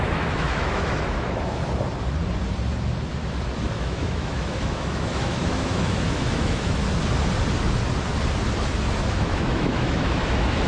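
Lifted Toyota Hilux pickup wading through a shallow river: a steady rush of water splashing and churning around its big tyres, with the engine running low underneath.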